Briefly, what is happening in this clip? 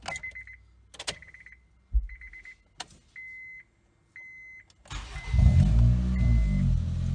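A 2005 Honda Civic EX's 1.7-litre four-cylinder being started for the first time on a newly fitted aftermarket header and cat-back exhaust. Clicks and handling noises come first.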